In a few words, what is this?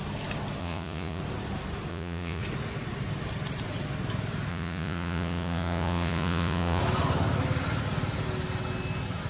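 vehicle engine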